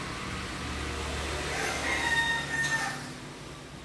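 Rooster crowing once, a single drawn-out call that ends about three seconds in.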